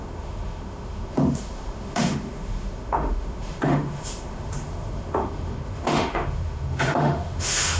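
Irregular light knocks of small pine blocks and a plastic glue bottle being set down and shifted on the plywood and pine strips of a hollow-core door frame, about eight taps in all.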